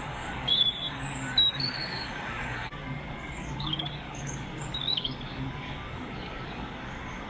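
Birds chirping in short scattered calls, a few clusters over several seconds, above a steady background hiss.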